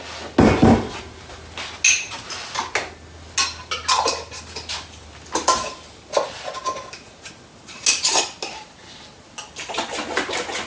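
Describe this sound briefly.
Glass mason jars knocking and clinking as honey is rinsed out of them with water.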